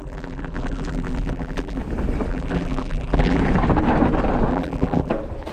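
Mountain bike riding down a dirt woodland trail, heard from a camera on the rider: a heavy rumble of wind on the microphone and tyres rolling over leaves and dirt, with scattered knocks and rattles from bumps in the trail. It builds from about half a second in and is loudest in the second half.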